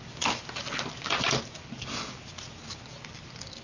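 Paper being handled during craft work: a few short scratchy rustles, the clearest about half a second in and around one and a half seconds in, then only faint handling sounds.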